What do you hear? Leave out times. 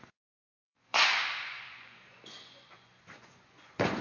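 Pitched baseballs striking the net and padded wall behind it with sharp smacks, four in all.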